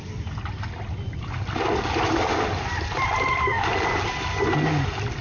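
Water splashing in uneven bursts as fish thrash inside a cast net being gathered in by hand in shallow water, starting about one and a half seconds in.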